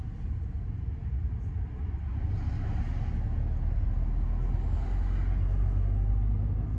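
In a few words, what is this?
car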